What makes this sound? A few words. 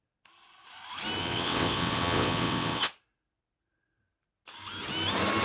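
drill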